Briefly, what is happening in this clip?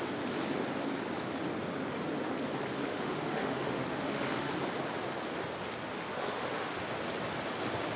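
Wind and surf in a choppy inlet, with the hum of passing boats' twin outboard motors running at speed through the waves.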